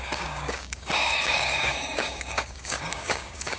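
A runner breathing out through his open mouth, one long breath about half a second in that lasts about a second, steady rather than panting. Footfalls tap at intervals.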